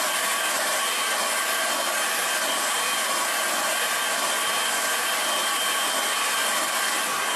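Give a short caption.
Handheld Vidal Sassoon hair dryer running steadily with a constant whine, blowing on a wet watercolour painting to dry it.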